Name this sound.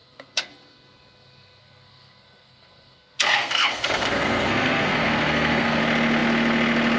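tractor engine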